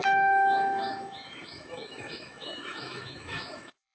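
A single bell-like ding sounds just after the start and fades over about a second, followed by a run of short, high bird chirps, about two or three a second.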